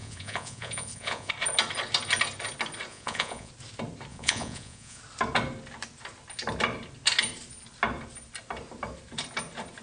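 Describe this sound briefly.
Ratchet wrench clicking in irregular spurts, with metal clinks, as the M14 mounting bolts of a Brembo brake caliper are run into the steering knuckle.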